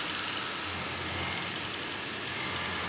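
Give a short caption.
Steady machine-shop din of CNC machines and shop equipment running: a constant hiss with a low hum that swells and fades.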